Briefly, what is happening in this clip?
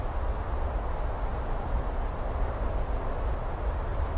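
An emergency-vehicle siren wails.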